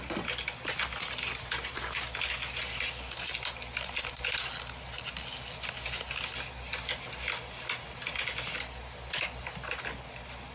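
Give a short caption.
Paper rustling and crinkling as pieces of vintage-style paper ephemera are handled, slid and pressed down on a journal page, with many small taps and ticks.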